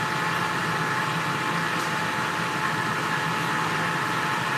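GoWISE USA air fryer running, its fan giving a steady whir with a thin steady tone above it.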